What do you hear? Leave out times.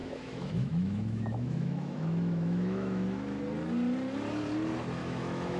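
Off-road buggy's engine running hard on a dirt track, its pitch rising and falling as the driver accelerates and eases off.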